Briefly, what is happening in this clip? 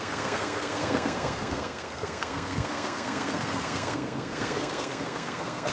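Rushing stream water, with a Land Rover Defender's engine running low underneath as the SUV wades and splashes through the shallow stream.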